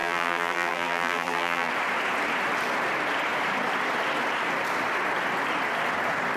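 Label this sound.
audience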